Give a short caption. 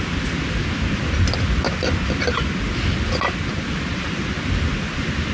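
A few light clicks and clinks of a Primus canister backpacking stove being unpacked and set up.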